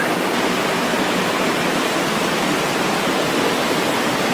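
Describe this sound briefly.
Mountain river rushing over rocky rapids and small waterfalls: a steady, unbroken rush of water.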